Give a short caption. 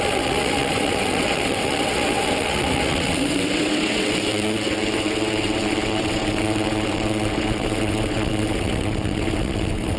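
MTO Sport (MT-03) gyrocopter's engine and pusher propeller running on the ground before takeoff. The note slowly rises in pitch for most of the time.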